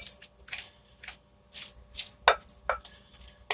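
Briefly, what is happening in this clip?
Wooden spoon stirring zucchini ribbons and mashed avocado in a glass bowl.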